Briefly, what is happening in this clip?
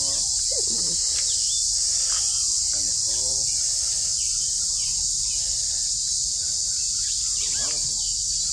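A steady, high-pitched chorus of insects keeps up without a break.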